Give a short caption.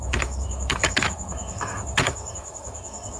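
Scattered single clicks of computer keys and a mouse, a few close together.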